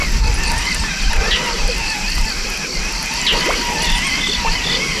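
Outdoor ambience beside a pond: a few short chirps, each sweeping quickly downward in pitch, a couple of seconds apart, over a faint steady trickle of water.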